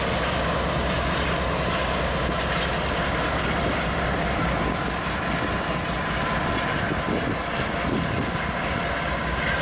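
CSX diesel freight locomotives running steadily as a slow freight train of loaded flatcars rolls by, a continuous low engine drone mixed with rolling-stock noise.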